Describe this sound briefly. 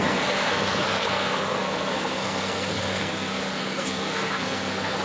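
Loram shoulder ballast cleaner working the track shoulder: a steady machine drone with a low hum from its engines and digging wheels, and a few faint ticks of stone.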